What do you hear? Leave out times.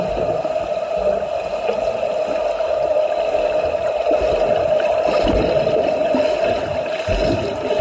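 Swimming-pool ambience: water splashing and churning from swimmers, over a steady hum, with occasional low bumps.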